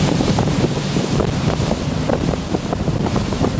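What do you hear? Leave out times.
Motorboat engines running hard as the boat speeds up, with water rushing along the hull.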